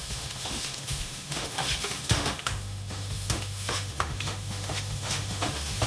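Fried rice sizzling in a wok over a gas burner while a metal ladle stirs and chops through it, with many quick, irregular scrapes and taps of the ladle on the pan. A steady low hum joins about two and a half seconds in.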